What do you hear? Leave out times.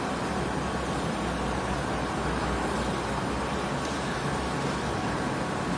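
Steady background noise: a low rumble with a hiss and a faint steady hum.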